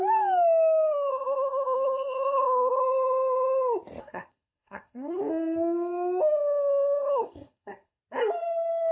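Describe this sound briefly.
Greyhound howling.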